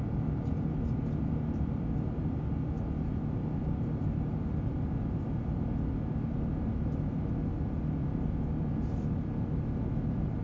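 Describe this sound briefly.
Steady airliner cabin noise in flight aboard an Airbus A350-900: a constant engine and airflow rumble.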